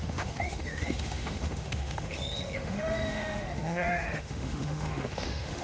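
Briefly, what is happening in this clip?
A flock of sheep bleating.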